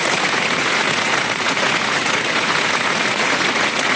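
Steady rain falling, with many small drops pattering.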